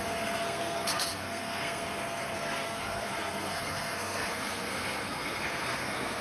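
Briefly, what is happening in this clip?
Tunnel-type conveyor washing line for stainless-steel cookware parts running with a steady rush of noise and a faint steady hum.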